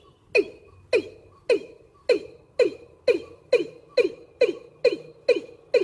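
Lure recording of a female watercock's breeding call: a steady series of short calls, about two a second, each dropping sharply in pitch. It is the call a female in breeding condition uses to draw in males.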